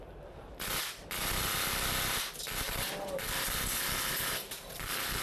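Modified, hopped-up airsoft rifle with a Nexxus mechanical HPA engine firing full auto, rated at about 40 BBs per second. It is loud and runs in long strings starting about half a second in, with a few brief pauses between them.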